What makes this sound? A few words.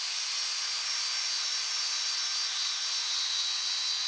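angle grinder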